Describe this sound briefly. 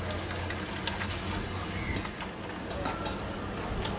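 Busy street-food stall noise: a steady low rumble with scattered clinks of steel utensils and background voices.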